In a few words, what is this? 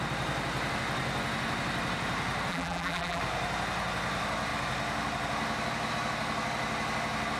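motorcycle engine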